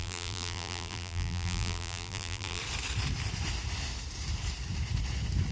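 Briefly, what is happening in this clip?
Dry fallen leaves crunching and rustling as two puppies and a person run through them chasing a flirt-pole lure, with a low rumble underneath.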